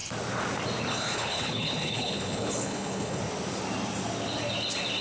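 Outdoor background noise: a steady low hum under high, steady, unbroken tones, with a single sharp click about five seconds in.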